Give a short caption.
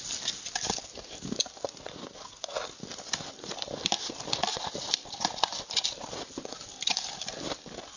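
Close-miked chewing of powdery freezer frost: a dense, continuous run of small crisp crunches and crackles.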